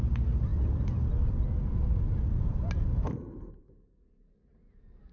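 Wind buffeting the microphone: a loud, low rumble with a few faint clicks, which drops away abruptly about three seconds in and leaves a quiet lull before picking up again near the end.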